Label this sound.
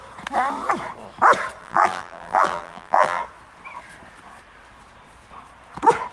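dog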